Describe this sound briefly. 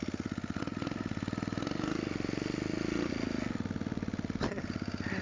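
Yamaha XT250's single-cylinder four-stroke engine running under way.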